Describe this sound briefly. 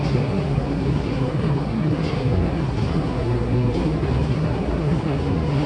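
Steady low background rumble, with a few faint, irregular swishes of a shop towel being wiped over a truck's painted door.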